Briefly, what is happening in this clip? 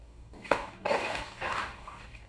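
Wooden spoon stirring wet chunks of beef liver and onions in an earthenware pot: soft, irregular scrapes and knocks against the clay, in a few short bursts.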